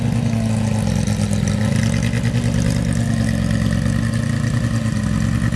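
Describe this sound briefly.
Porsche 997 GT3 rally car's 3.8-litre flat-six, built by Tuthill to R-GT spec, idling loudly with a slightly wavering note.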